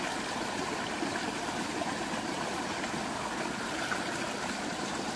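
Steady rush of flowing stream water, an even wash of noise without breaks.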